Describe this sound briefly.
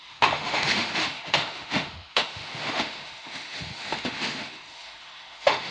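Sharp cracks and snapping as a banana plant is hacked and pushed over.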